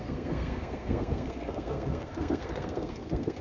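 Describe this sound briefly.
Low, rough rumble of a Tornado spinning fair ride running, with wind buffeting the microphone as the car swings round.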